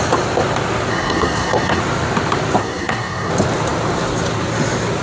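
Scattered plastic clicks and light knocks from a 2012 Toyota Prius V's windshield cowl panel and its push clips as the panel is lifted and pried loose, the loudest a little past two and a half seconds in. The clicks stop about three and a half seconds in.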